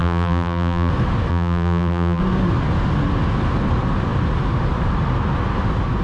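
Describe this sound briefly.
Audi S4's supercharged V6 pulling under load.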